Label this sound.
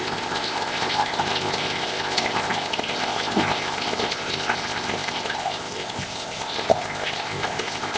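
water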